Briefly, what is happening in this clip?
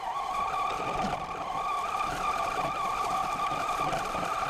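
RC truck's motor and drivetrain whining as it drives over grass, the pitch rising and falling with throttle over a rough rumble from the ground.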